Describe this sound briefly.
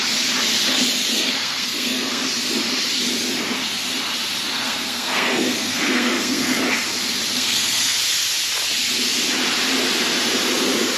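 Gravity-feed automotive paint spray gun hissing as compressed air atomises base coat onto steel wheels, in long spraying passes with brief pauses where the trigger is let off.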